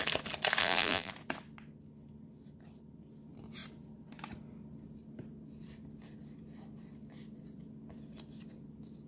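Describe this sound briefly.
Foil wrapper of a Pokémon TCG Crown Zenith booster pack crinkling in the hands.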